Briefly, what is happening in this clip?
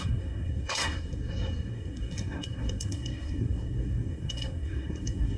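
Small screwdriver working the screws out of a diecast model truck's metal baseplate: faint scraping and light metallic clicks.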